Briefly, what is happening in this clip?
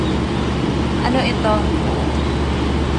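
Steady low rumble of a passenger train running, heard from inside the carriage, with brief faint voices over it.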